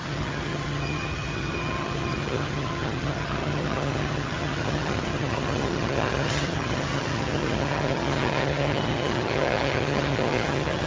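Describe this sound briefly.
Airbus A321neo jet engines at takeoff power as the airliner climbs out, a steady rumble that is fairly quiet for an airliner and does not drown out the surrounding street and café noise.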